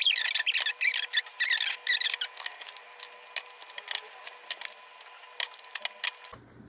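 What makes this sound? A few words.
sped-up audio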